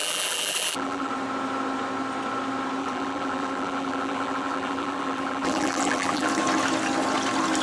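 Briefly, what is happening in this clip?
Small submersible water pump starting up and circulating water through the heat exchanger.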